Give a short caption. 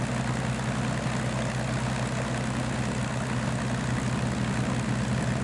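P-51D Mustang's Packard Merlin V-12 engine running at idle with the propeller turning.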